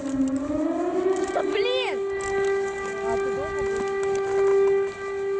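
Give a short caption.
Civil-defence air-raid siren sounding the all-clear.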